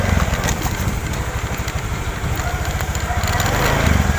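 Motorcycle engine running steadily while the bike is ridden, a fast even low rumble.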